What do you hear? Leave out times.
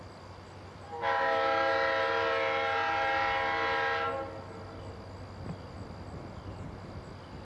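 Diesel freight locomotive approaching.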